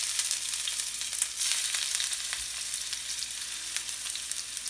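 Chopped red onion sizzling in hot oil in a steel frying pan: a dense hiss, loudest at first and easing slightly, with scattered crackling pops.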